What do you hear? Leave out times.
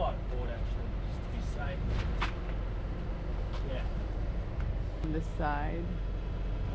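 Forklift engine running steadily at idle while it holds a fuel tank in place, with brief bits of talk over it.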